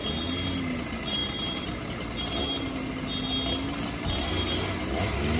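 Fire engine's aerial ladder at work: the truck's engine running steadily while a high warning beeper sounds about once a second, five beeps, then stops near the end.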